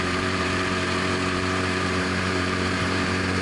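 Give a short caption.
Outboard motor running steadily as it pushes a small boat along.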